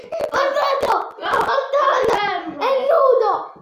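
Boys shouting and yelling without clear words, with several sharp hand smacks in the first half.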